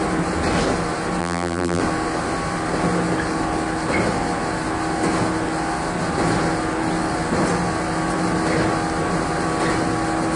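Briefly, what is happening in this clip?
Onboard running sound of a JR 115 series EMU motor car (KuMoHa 115): the DC traction motors and gears hum at a steady pitch over the rumble of the wheels, with occasional knocks from the track.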